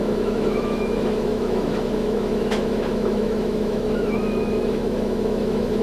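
Steady hum of operating-room equipment, with faint, short, high squeaks of newborn puppies at irregular moments over it and two sharp metallic clicks from surgical instruments, about two and a half and five and a half seconds in.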